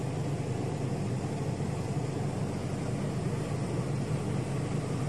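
Panko bread crumb production machinery running: a steady low hum with a broad rushing noise that does not change.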